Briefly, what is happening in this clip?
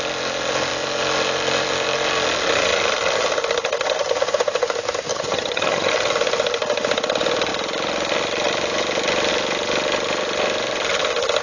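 DM-1 model steam engine running steadily and driving a small dynamo: a continuous fast mechanical running noise with a steady buzzing tone and a hiss.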